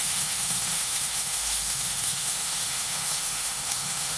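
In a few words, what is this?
frying meat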